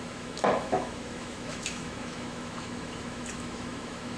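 A bite into a biscuit breakfast sandwich, with a sharp, loud crunch about half a second in and a smaller one just after. Chewing follows, with a few soft mouth clicks, over a faint steady hum.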